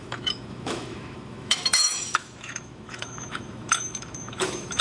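Wrench and homemade steel front main seal installer clinking and clicking as the installer is tightened until it stops turning, pressing the front main seal home. A cluster of sharp metallic clinks comes about two seconds in, with scattered clicks after.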